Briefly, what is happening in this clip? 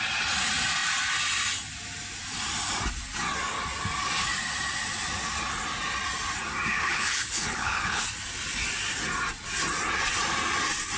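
Kärcher spray-extraction carpet cleaner running: its wet-vacuum nozzle sucks water and dirt out of car floor carpet with a steady loud hiss. The suction noise changes and briefly drops several times as the nozzle is moved over the carpet.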